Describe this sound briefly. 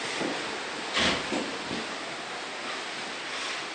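Steady rush of wind and sea noise on a phone microphone.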